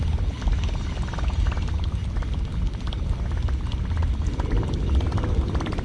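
Topwater retrieve of a Plopper lure: irregular light ticks and clicks from the lure and reel as it is cranked in, over a steady low rumble.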